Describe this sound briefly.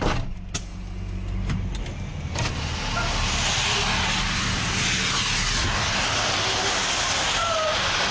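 Flatbed tow truck's engine running with a steady low hum while freeway traffic passes on the wet road, the hiss of tyres on water swelling and fading several times.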